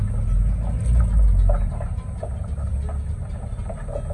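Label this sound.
engine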